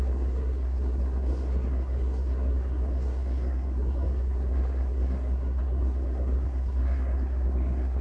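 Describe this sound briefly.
A steady, loud low rumble with a constant hum above it that does not change, and a few faint chirps.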